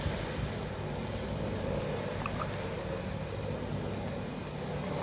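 Steady sea surf and wind, with a low rumble of wind buffeting the microphone.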